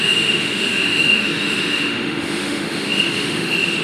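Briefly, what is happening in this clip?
CNC crankshaft grinding machine running.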